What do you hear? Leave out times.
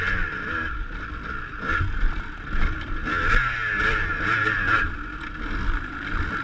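Dirt bike engine revving up and down as the bike is ridden hard along a rough trail, heard close up from the rider's camera, with a few sharp knocks from bumps.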